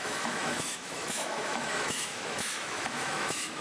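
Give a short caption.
Automatic arepa production line running: a continuous mechanical clatter of rapid, irregular sharp clicks from the pneumatic pressing head and conveyor.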